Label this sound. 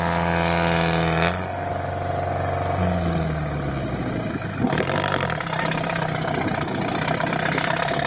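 vehicle engine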